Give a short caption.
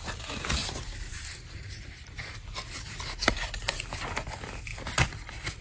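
Cardboard and paper packaging of a watch-strap box scraping and rustling as the box is opened and its card tray slid out, with a few sharp taps and clicks scattered through.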